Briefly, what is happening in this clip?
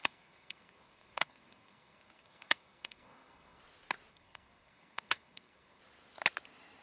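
Knife carving a small piece of wood, rounding its edges.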